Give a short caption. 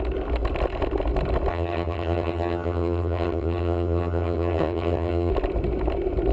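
Ride noise of a mountain bike on a dirt trail, picked up by a camera riding along: a steady loud rumble of wind on the microphone and tyres rolling over dirt, with a constant fine rattle.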